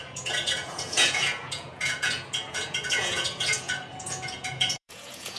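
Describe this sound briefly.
Food frying in hot oil in a metal pot while a metal spoon stirs and scrapes.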